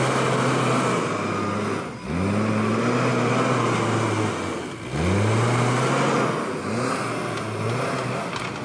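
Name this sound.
backhoe loader engine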